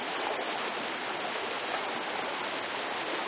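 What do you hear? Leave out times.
Heavy downpour with floodwater running across a street: a steady, unbroken rushing hiss of water.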